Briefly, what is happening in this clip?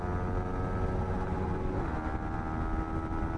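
Motorcycle engine accelerating hard through the gears.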